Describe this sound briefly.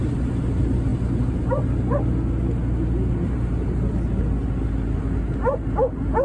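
Steady engine and road noise of a vehicle driving along, heard from inside the cab.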